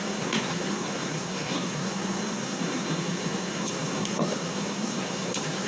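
Dry grass and sticks being handled and pushed into the firebox of a brick camp stove: a few faint, sharp clicks and snaps, one about half a second in and three more in the second half, over a faint steady hiss. A single short falling chirp comes in between.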